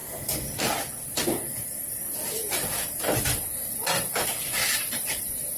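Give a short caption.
Scattered knocks and clicks of hands and tools at a wall-mounted solar charge controller and breaker box as the wiring is worked on: a handful of sharp knocks.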